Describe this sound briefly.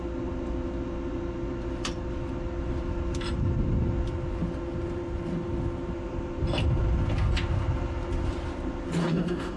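Electric arc welding on a steel pipe deck penetration.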